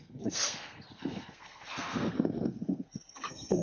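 Outdoor city street noise through a phone's microphone: passing traffic with irregular low knocking and rumbling from the phone being carried, and a thin high tone that comes in near the end.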